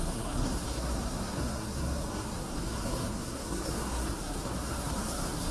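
Traffic on a flooded street in rain: a continuous hiss of rain and water with a low engine rumble from passing vehicles.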